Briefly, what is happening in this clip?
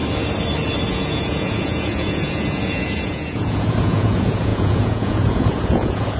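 Steady jet noise from an Airbus A380 on the ground: a constant rush with a thin high whine.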